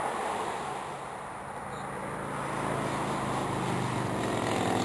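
Engine rumble with a low steady hum, growing louder toward the end.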